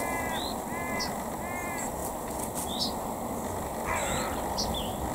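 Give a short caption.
Birds calling.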